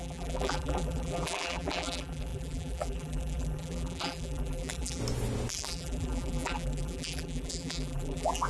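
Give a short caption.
Small plastic Lego pieces clicking and clattering as they are picked from a pile and pressed together, in scattered sharp clicks.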